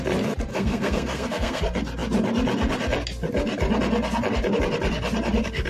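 Hacksaw blade sawing back and forth through the hard casing of a large multi-shot sky-shot firework, a steady run of rasping strokes.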